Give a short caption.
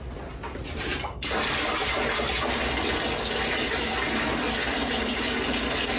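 Windshield washer fluid pouring from a plastic jug into a plastic bucket.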